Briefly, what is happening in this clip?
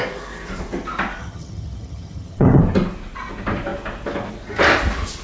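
A wooden door's lever handle and latch being worked.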